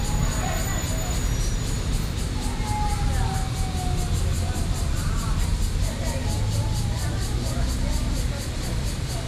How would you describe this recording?
In the next coffee shop, Traffic Sound, Sitting below the track, MRT train passes, Cicadas sound, Sony PCM D50+ Soundman OKM II